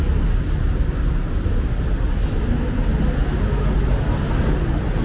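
Steady low rumble of city road traffic passing on a busy street.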